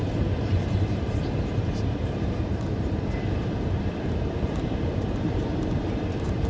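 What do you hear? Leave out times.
Airbus A320 cabin noise heard from a seat over the wing on approach: steady rumble and rush of the jet engines and the airflow past the fuselage.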